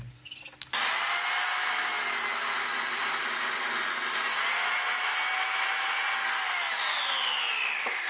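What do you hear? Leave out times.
Electric sliding compound miter saw running and cutting a wooden block, its motor whine sliding down in pitch as the blade spins down and breaking off abruptly several times.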